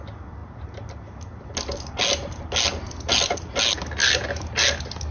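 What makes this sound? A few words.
ratchet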